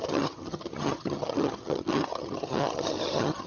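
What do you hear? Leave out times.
Freezer frost being chewed.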